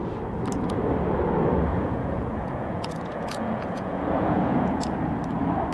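Steady low rumbling noise that swells twice, with a few faint clicks over it.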